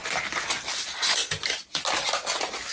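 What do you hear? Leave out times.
Packaging being opened by hand: a cardboard box and plastic wrapping rustling and crinkling.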